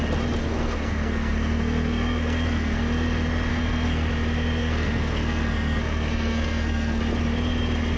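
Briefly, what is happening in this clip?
Can-Am Outlander ATV engine running under way as the quad is ridden.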